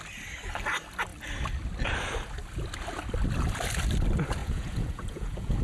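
Wind rumbling on the microphone, with light splashing as a dog moves its legs and muzzle in shallow water; the loudest splash comes about three and a half seconds in.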